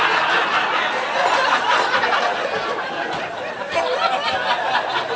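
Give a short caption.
Audience laughing at a stand-up comedy show, a dense crowd laugh that slowly dies away.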